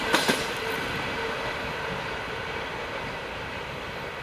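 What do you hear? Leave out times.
Passenger coaches of an express train rolling past at speed, wheels clicking sharply and often over the rail joints.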